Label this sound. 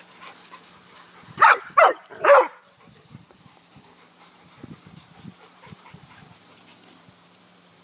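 dog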